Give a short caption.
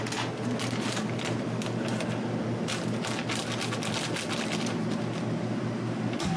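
Steady hum of kitchen machinery with scattered clicks and rustles as octopus pieces are bagged.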